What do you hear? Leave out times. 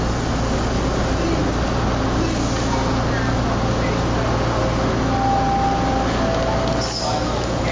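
Bombardier T1 subway car standing at a station with its onboard equipment running in a steady low hum, under a murmur of passengers' voices.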